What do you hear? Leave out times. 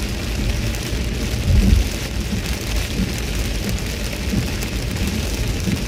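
Heavy rain drumming on a car's body and windscreen, heard from inside the cabin, over steady low road rumble from tyres on the wet road.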